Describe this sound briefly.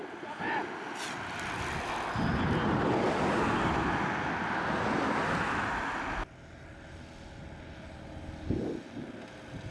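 Race-convoy motor vehicles driving past one after another, cars and a race motorcycle.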